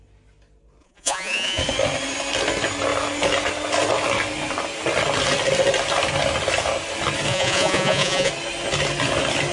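Electric hand mixer switched on about half a second in, its motor spinning up with a rising whine and then running steadily as the beaters cream butter and granulated brown sugar in a plastic bowl. It stops at the end.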